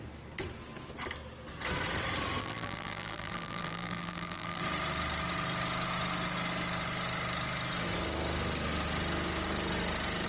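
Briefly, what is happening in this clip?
Dematron DM-1075 industrial programmable pattern sewing machine running, its needle stitching at speed over a steady motor hum.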